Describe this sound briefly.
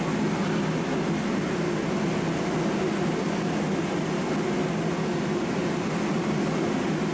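A MARTA rapid-transit railcar standing at the platform, its air-conditioning and auxiliary equipment running with a steady, even hum.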